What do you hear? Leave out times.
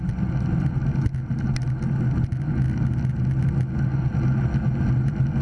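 Wind rushing over a bike-mounted camera and tyre noise on asphalt during a fast road-bicycle descent, with a steady low hum underneath.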